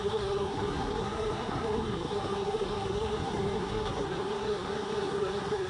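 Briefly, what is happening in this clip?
Brushless motors and propellers of a ZMR250 racing quadcopter whining steadily, heard up close from a camera on the frame.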